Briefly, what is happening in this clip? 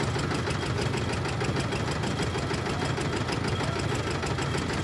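Sewaiyan (vermicelli) extruding machine running steadily, its rotating screw pressing dough through the die.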